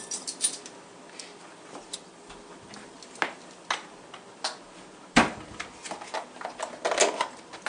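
Kitchen clatter of utensils and containers being handled: a quick run of clinks at the start, scattered single knocks, a heavier thud about five seconds in, and more clinking near the end.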